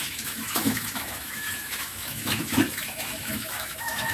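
Pigs eating at a feed trough: irregular wet chewing, slurping and snuffling smacks.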